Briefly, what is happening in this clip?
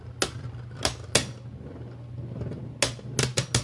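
Two Beyblade Burst spinning tops battling in a plastic stadium.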